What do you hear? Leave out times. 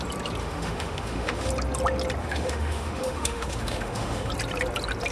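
Water trickling and pouring from the cups of a turning garden water wheel made from bicycle wheels, with many small drips and splashes scattered through a steady flow. A low steady hum runs underneath.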